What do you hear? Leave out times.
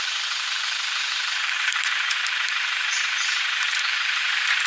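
Outdoor bush ambience.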